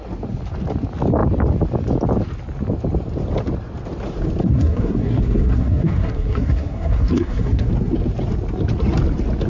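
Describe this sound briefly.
Heard from inside the cab, a Ford Super Duty pickup on 37-inch tyres crawls down a rocky trail. A low rumble of engine and tyres is broken by knocks and jolts from the rough ground.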